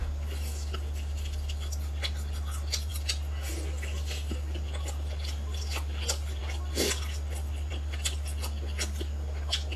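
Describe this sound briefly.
Close-miked eating sounds.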